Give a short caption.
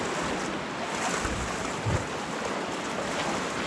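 Steady wash of sea water lapping against shoreline rocks, with wind buffeting the microphone.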